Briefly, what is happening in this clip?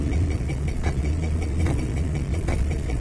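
Klaz automatic espresso machine's pump running with a steady low buzz and rattle as it dispenses a latte into a glass cup.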